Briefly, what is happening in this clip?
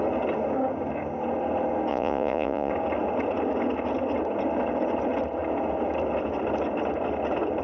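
Side-by-side UTV engine running as it drives a rough dirt trail, heard from inside the open cab. Its pitch drifts up and down with the throttle, and small rattles and knocks come over the bumps.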